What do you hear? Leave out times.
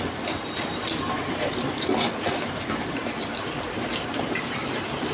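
Rice being mixed and scooped by hand on a plate, fingers working against the plate, with a handful of sharp clicks and taps scattered through.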